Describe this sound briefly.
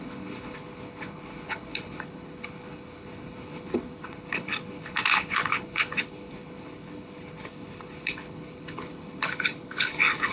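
Metal-tipped tool scraping and chipping pressed blush powder out of a plastic makeup palette, in several scratchy bursts with small clicks and taps between them.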